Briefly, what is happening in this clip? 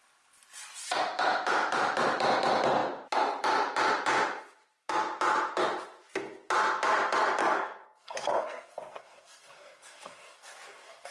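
Workshop noises from gluing and clamping a pine rocking horse.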